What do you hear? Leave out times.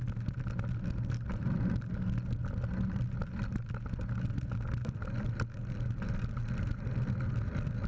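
Steady low rumble of a mountain bike rolling over a dirt trail, picked up by a GoPro on the rider, with many small knocks from bumps in the path.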